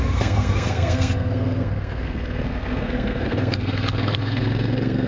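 Enduro motorcycle engine running under way, heard from the bike itself. From about halfway through, its note climbs steadily as the bike accelerates, with a few short ticks around then.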